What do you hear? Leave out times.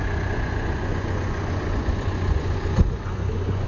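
Street ambience: cars pass now and then over a steady low rumble of traffic.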